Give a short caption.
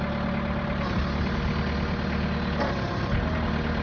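Cat DP35N forklift's diesel engine running steadily at a low idle-like speed as the mast is lowered and the truck manoeuvres.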